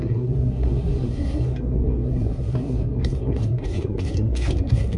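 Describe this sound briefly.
Paintbrush stroking acrylic paint onto canvas paper.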